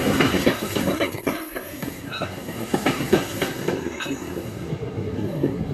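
NJ Transit passenger train's last cars rolling past, wheels clicking over the rails with a thin high wheel squeal for about a second and a half. The rumble then drops and fades as the train moves away.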